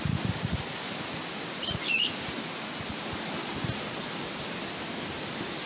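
Steady outdoor background hiss with a few soft low knocks in the first second and a short bird chirp about two seconds in.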